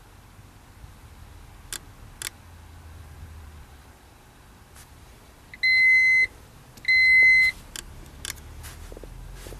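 Fluke 1625 earth ground tester giving two steady high-pitched beeps, each about half a second long with a short gap between, as a measurement is started from its Start Test button. A few sharp clicks come before and after the beeps.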